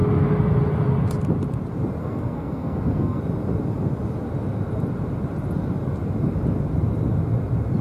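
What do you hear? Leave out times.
Low, steady rumble of a Boeing 777-200ER's jet engines on final approach.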